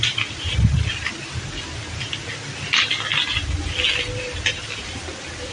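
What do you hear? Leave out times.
Hands crushing and crumbling soft slabs of cornstarch and gym chalk, giving scattered soft crunches and the rustle of powder sifting between the fingers.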